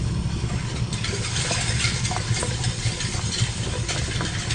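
Metal spoon stirring cornflour into milk in a bowl: a few faint clinks against a low steady hum.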